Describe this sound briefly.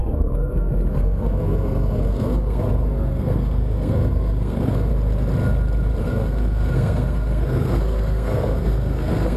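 Carver 356 cruiser under way at speed: a steady engine drone mixed with rushing wake water and wind buffeting the microphone.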